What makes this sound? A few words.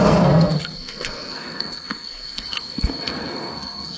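elephant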